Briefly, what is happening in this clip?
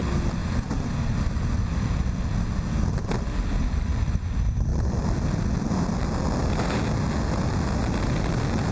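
Loud, steady rush of wind and aircraft engine noise at the open door of a small jump plane in flight.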